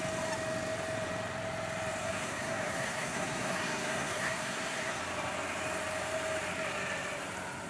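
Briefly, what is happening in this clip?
Kubota DC70 combine harvester's diesel engine running steadily as the machine crawls through a flooded rice paddy.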